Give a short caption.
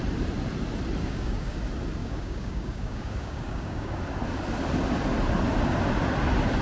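Sea waves breaking and washing up a shingle beach.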